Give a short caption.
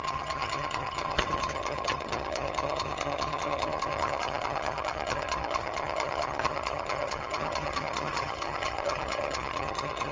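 Outrigger banca's small inboard engine running steadily at sea, a fast even beat with no change in speed.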